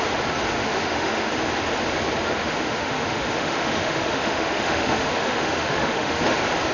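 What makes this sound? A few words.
boat wake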